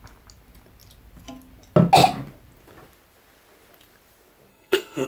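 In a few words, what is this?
cough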